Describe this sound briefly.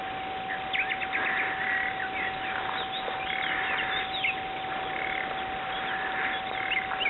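Small birds chirping and trilling in scattered bursts, over a steady high-pitched tone that runs without change.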